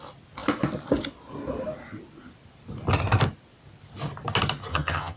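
Dishes clinking and clattering in a kitchen sink, in four short bursts of sharp clicks.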